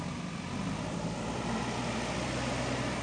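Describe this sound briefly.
JCB 3DX backhoe loader's diesel engine working under load as the machine crawls over loose dirt and rock.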